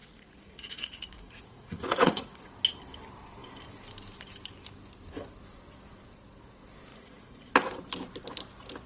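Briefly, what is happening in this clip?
Irregular light metallic clicks and clinks of small steel parts being handled: an impact driver's hammer, spring and hex key knocking together as the hammer assembly is fitted into a puller to press the hammer down.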